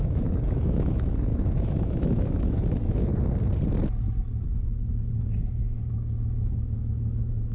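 Bass boat's outboard motor running at speed, with wind and water rushing past in a loud, dense rumble. About four seconds in this cuts off suddenly to a steady low engine drone with far less rush.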